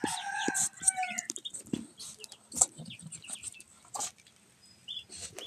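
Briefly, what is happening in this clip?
Muscovy duck hen and her ducklings calling faintly.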